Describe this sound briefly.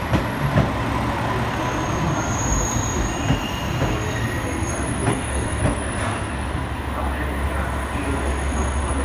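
Two-car KiHa 47 diesel railcar train pulling into the platform.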